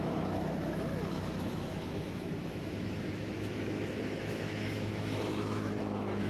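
Steady low hum of a motor engine running in the background, growing louder and rising in pitch about five and a half seconds in as it comes closer, then easing off.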